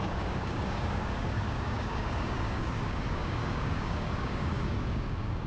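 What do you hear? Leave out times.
Sodi RT8 racing kart engine running hard, its pitch climbing as it accelerates and dropping as it slows, several times over.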